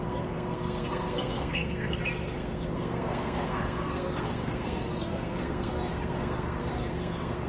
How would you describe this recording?
Birdsong, Traffic Sound, Small village, Crowing sound, Zoom H2n MS +XY